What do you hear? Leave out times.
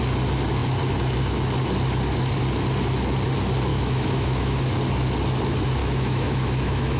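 A Lancaster bomber's Rolls-Royce Merlin V12 piston engines running steadily with their propellers turning: a loud, even, deep drone that holds at one pitch and level, with no run-up or throttle change.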